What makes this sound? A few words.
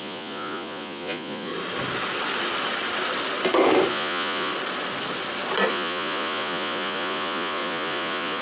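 cooking pan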